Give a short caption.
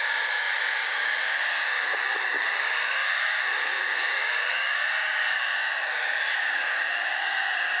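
Radio-controlled model Caterpillar 973D track loader driving, a steady whine from its motors and gearing. The pitch rises and falls over and over as it speeds up and slows, with a few scattered clicks.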